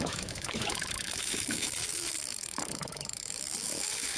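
Shimano Twin Power 5000 SW spinning reel working under load while fighting a hooked bluefin tuna: fine rapid ticking over a steady high hiss, with a few faint knocks.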